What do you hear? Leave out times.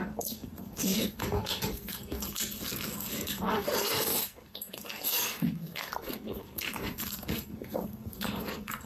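Mouth sounds of eating pickled pork feet by hand: biting and chewing the meat off the bones, with wet smacking and many short, irregular clicks.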